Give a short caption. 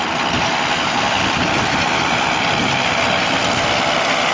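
Tractor engines working hard under ploughing load. The John Deere 6620 pulling a reversible plough grows steadily louder as it draws near.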